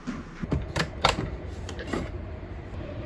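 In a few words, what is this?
rice cooker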